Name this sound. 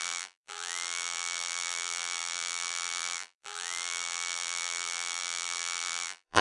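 motor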